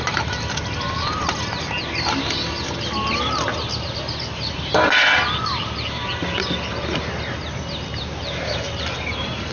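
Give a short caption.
Birds chirping around a pond, with a repeated rising-and-falling whistled call and a few sharp clicks.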